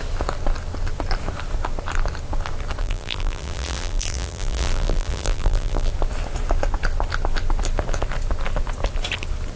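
Close-miked chewing of soft cream-filled roll cake: a steady run of small mouth clicks, with a sip of milk near the end.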